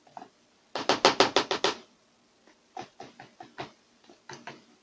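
A spoon stirring a thick cocoa and honey paste in a plastic bowl, clicking against the bowl. About a second in comes a quick run of about ten clicks in one second, then slower, softer clicks.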